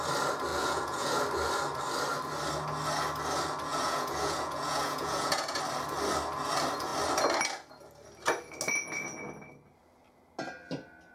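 Power hacksaw cutting through a steel tube, its blade rasping back and forth about twice a second over a low motor hum. The sawing stops about seven and a half seconds in and is followed by a few sharp metal clinks and knocks, one of them ringing.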